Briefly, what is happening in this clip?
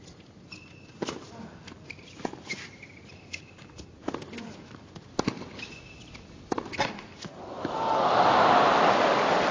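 Tennis points on a hard court: a series of sharp racket-on-ball strikes at irregular intervals with short player grunts between them.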